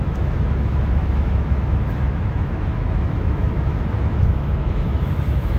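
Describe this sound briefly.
Steady low rumble of road noise inside a car cruising at highway speed.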